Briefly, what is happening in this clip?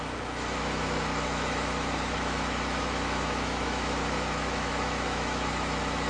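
Honda GX390 single-cylinder engine running a belt-driven pressure washer pump.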